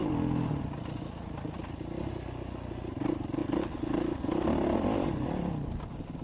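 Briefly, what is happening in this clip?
Yamaha YZ450F single-cylinder four-stroke motocross engine under way, its note climbing and dropping back again and again as the throttle opens and closes.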